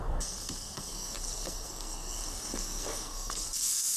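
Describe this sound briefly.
Steady hissing with scattered sharp crackles from a grill of hot charcoal with a metal kettle set on the coals.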